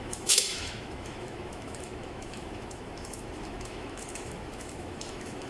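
Adhesive tape torn off a roll in one short rip about half a second in, then faint rustles and clicks of hands working the tape around a small plastic part.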